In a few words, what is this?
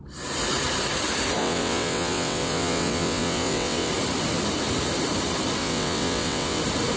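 hair dryer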